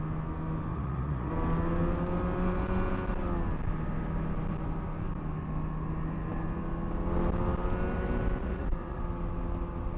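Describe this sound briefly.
Snowmobile engine running under way, its pitch rising and falling again and again as the throttle is worked, over a steady low drone.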